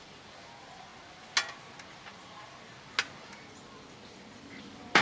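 Parts of a round wall-mounted light fixture clicking and knocking as it is handled and fitted to the wall: two sharp clicks about a second and a half apart, then a louder knock near the end.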